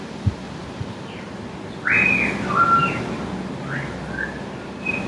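A bird calling: a burst of short whistled chirps about one and a half seconds in, followed by a few brief chirps. A soft knock comes just before.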